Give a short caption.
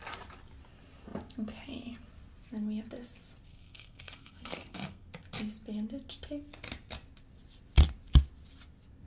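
Gauze and a tan elastic bandage roll handled and unrolled, giving crinkling, rustling and soft tearing sounds.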